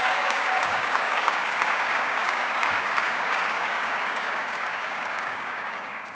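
Conference audience applauding, the clapping holding steady and then dying away near the end.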